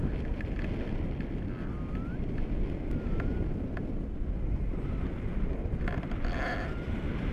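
Airflow of a paraglider in flight buffeting an action camera's microphone on a selfie stick: a loud, steady rush of wind noise, heaviest in the low end.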